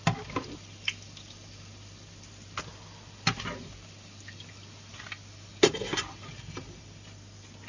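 Metal slotted skimmer knocking and scraping against a frying pan a handful of times as fried salt-cod fritters are lifted out of hot sunflower oil, over a faint sizzle of the oil. The loudest knock comes about five and a half seconds in.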